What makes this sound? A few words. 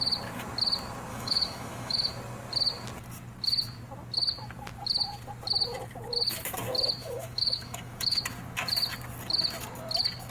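cricket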